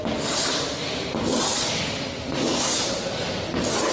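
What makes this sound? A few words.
chalk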